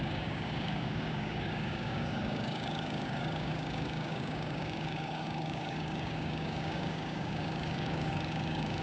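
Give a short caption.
Ford SVT Lightning pickups' V8 engines idling at the drag-strip start line.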